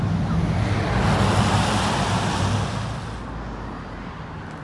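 Street traffic noise: a low rumble with a rushing swell, loudest about two seconds in, as a vehicle passes, then it drops away a little after three seconds to a quieter steady background.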